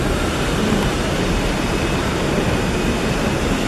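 Steady rushing noise of electric wall fans running, even and unbroken, with no distinct events.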